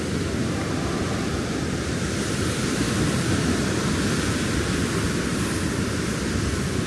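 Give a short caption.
Steady rushing of ocean surf mixed with wind buffeting the microphone, with a heavy low rumble that swells and eases slowly.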